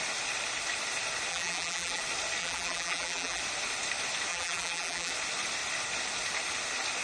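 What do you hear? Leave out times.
Small Pelton turbine running at high speed, its water jet striking the buckets and throwing spray: a steady rushing, spraying noise with a faint steady whine in it.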